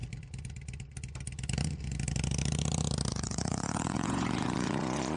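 Motorcycle engine running with a rapid even pulsing, getting louder about two seconds in, then revving up with its pitch rising steadily toward the end.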